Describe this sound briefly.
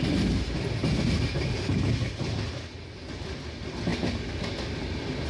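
Wheels of an Indian Railways LHB passenger coach running at speed over the rails, heard through an open window: a steady rumble broken by repeated clusters of wheel beats over rail joints. A goods train's wagons pass close alongside on the next track.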